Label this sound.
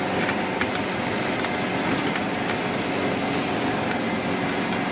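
boat engine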